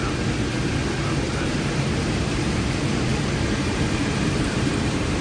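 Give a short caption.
Steady rumble and hiss inside a C-17 Globemaster III cockpit: the four turbofan engines at low taxi power together with the cockpit air system, as the aircraft taxis on the runway.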